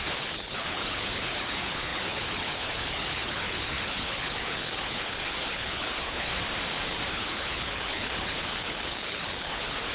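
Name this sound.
tank gun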